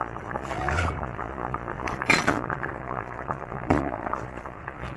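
Steel ladle stirring a thick simmering curry in an earthen clay pot, scraping and clinking against the pot's side several times, with the loudest clinks a quick pair about halfway through.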